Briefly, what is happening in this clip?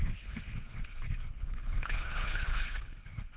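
Skis scraping and hissing over packed, groomed snow while wind rumbles on the action camera's microphone.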